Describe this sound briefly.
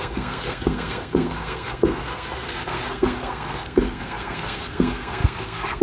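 Marker pen writing on a whiteboard: a quiet run of short, irregular taps and squeaks of the felt tip as each stroke of handwriting is made.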